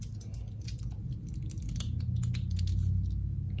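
Stainless steel bracelet of a heavy Invicta Hydromax Reserve watch clicking and clinking as the watch is handled and put on the wrist: a run of small, sharp clicks over a low hum.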